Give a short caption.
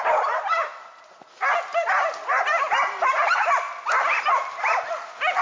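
Karelian-Finnish laikas (Finnish Spitz hunting dogs) barking in fast, continuous volleys with a few brief pauses. They are baying at a marten that has climbed up into the trees.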